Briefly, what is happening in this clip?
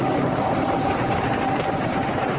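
A 2007 Fountain 38 Sportfish's triple Mercury outboard motors running steadily with the boat underway at speed, over a constant rush of wind and water.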